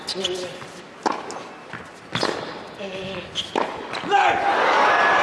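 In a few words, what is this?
tennis rally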